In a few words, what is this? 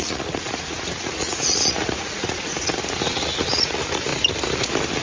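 rain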